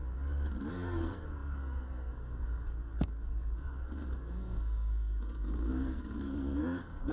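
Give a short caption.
Dirt bike engine revving up and falling back over and over.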